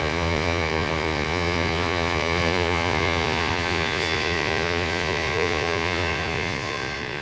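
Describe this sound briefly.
Diesel train passing on the grade.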